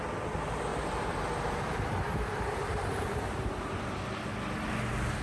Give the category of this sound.
Sound effects > Vehicles